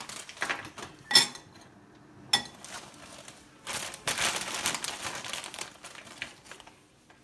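Snack-chip bags crinkling and rustling as hands reach into them, with two sharp ringing clinks on the ceramic bowl about a second and a half and nearly two and a half seconds in.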